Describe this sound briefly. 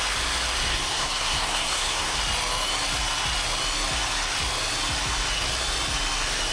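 Cordless drill spinning a scrub-brush pad against wet boat carpet lathered with shaving cream.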